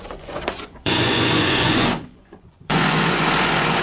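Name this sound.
power saw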